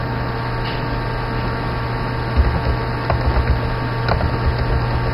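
Steady low electrical hum on the recording, with a few faint computer-keyboard keystroke clicks about halfway through.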